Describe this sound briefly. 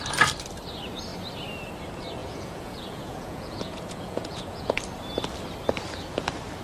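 Footsteps on dry twigs and undergrowth.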